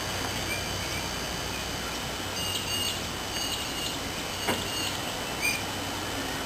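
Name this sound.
outdoor ambience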